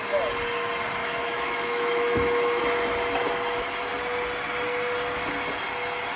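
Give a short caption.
Redkey W12 cordless wet-and-dry vacuum-mop switched on, its motor spinning up to a steady whine and running as it vacuums and mops the floor.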